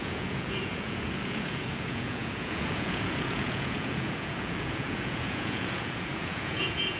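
Steady noise of street traffic with motorcycles passing, and two brief high chirps about six and a half seconds in.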